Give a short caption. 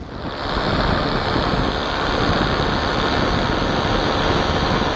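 Motor paraglider in flight: steady wind rush on the microphone mixed with the drone of the paramotor's engine and propeller.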